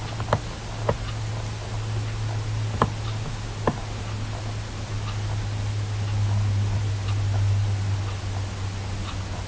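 A steady low electrical hum, with a few faint computer mouse clicks in the first half as the on-screen view is zoomed in.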